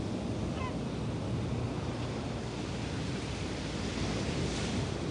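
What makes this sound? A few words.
ocean waves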